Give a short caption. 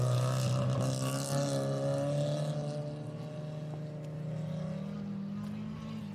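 Racing car engines at speed: a steady engine note under cars passing and revving, the pitch rising and falling several times.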